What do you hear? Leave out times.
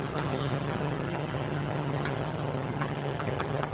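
Steady rumbling background noise, like road traffic or a running blower.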